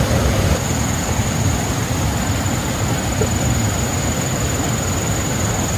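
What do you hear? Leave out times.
Insects chirring in a steady high-pitched drone over a low even background noise.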